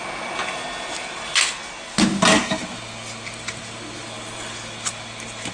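Small hand tools and a plastic phone midframe being handled on a rubber repair mat. There is a sharp click, then two louder knocks half a second apart, a few faint ticks later, and a low steady hum that starts about two and a half seconds in.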